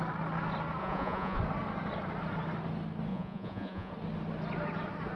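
Toadi robotic lawn mower running steadily with a low motor hum and a wavering whine, while it turns on the spot instead of mowing onward. Faint short chirps sound above it now and then.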